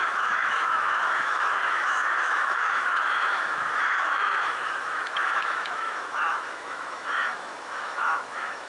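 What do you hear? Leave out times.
A large flock of rooks cawing, many birds calling over one another without a break. This is a winter flock gathering at its dusk assembly site.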